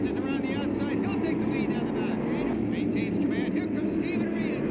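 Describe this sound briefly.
A pack of modified race cars running together on an oval track, their engines droning steadily at racing speed.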